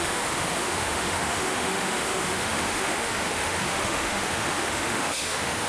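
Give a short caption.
Steady hiss of heavy rain, with a heavy truck's diesel engine running at low revs beneath it on the steep wet climb.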